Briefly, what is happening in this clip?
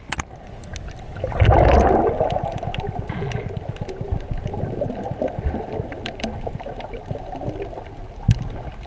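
Muffled underwater water noise picked up through a submerged action camera's housing as a diver swims. A steady dull rush is broken by several louder swishing surges, with small ticks and knocks between them.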